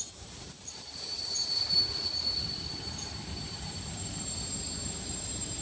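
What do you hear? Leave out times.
ČD class 749 diesel locomotive approaching and passing with a train of double-deck coaches.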